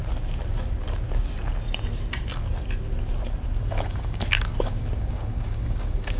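Mouth chewing a bite of batter-fried sausage coated in crispy potato cubes, with scattered soft crunches, over a steady low hum.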